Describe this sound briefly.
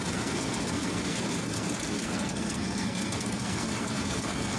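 Ring die feed pellet mill running steadily under load while it extrudes feed pellets: an even, loud mechanical drone.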